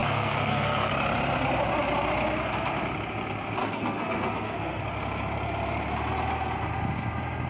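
Mahindra tractor's diesel engine running at steady revs as it pulls a steel tipping trolley, getting a little fainter after about three seconds.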